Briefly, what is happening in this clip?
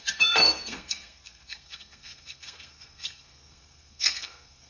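Metal clinks, taps and rattles of steel hydraulic hardlines and wrenches being handled and fitted, in scattered bursts with short pauses between.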